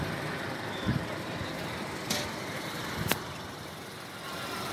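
Steady road and traffic noise, with a dull thump about a second in and two sharp clicks a little after two and three seconds.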